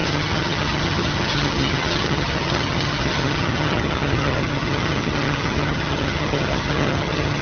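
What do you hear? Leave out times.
Multiquip portable cement mixer running.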